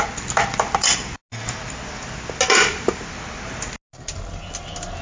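A hand squishing and mixing marinated mutton in a stainless steel bowl, then a single metallic clank with a short ring as a steel lid is set down over the bowl.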